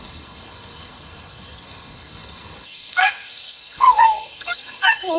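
Dog barking: four sharp, separate barks starting about halfway in, then a longer drawn-out call near the end. It seems to be warning people off, guarding its spot.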